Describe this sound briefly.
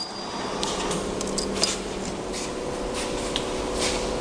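Automatic vial-labeling machine running, small glass vials clinking rapidly against each other and the conveyor over a steady high whine.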